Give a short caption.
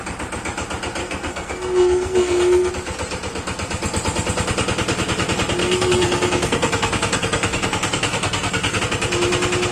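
Yanmar walking tractor's single-cylinder diesel engine running with a rapid, even chugging beat.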